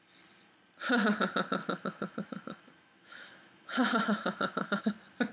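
A woman laughing on purpose as a laughter-yoga exercise, in rhythmic "ha-ha-ha" pulses. Two long runs of laughter start about half a second in and about three and a half seconds in, with a short burst at the end.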